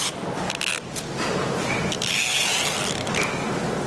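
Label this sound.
packing tape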